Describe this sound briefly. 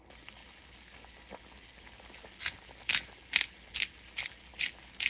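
Pot of Korean beef and radish soup bubbling at a steady boil.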